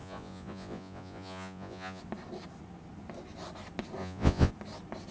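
Chalk scratching faintly on a blackboard as words are written by hand, with two sharp taps close together about four and a half seconds in.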